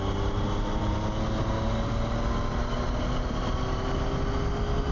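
Triumph Tiger 800's inline three-cylinder engine pulling steadily on the move, its pitch slowly rising as the bike gathers speed, over a heavy low rumble of wind on the microphone.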